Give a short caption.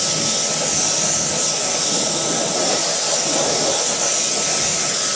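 Pressure washer spraying water onto an alloy wheel and tyre to rinse off wheel cleaner. The water makes a steady loud hiss, with a faint steady whine under it.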